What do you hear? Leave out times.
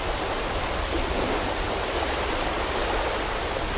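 Sea surf washing onto a beach in a steady hiss, with waves breaking and drawing back.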